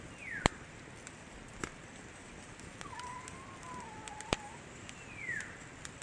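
Wood fire under grilling meat, giving a few sharp pops, the loudest about half a second in and near the middle. Between them come a faint wavering whistle and two short falling chirps.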